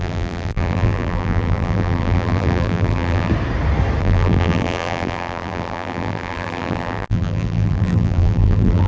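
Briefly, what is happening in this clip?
City street traffic.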